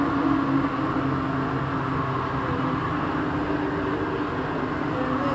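Santiago Metro NS16 rubber-tyred metro train running at steady speed through a tunnel, heard from inside the driver's cab. The running noise is continuous, with faint whining tones that drift slightly in pitch.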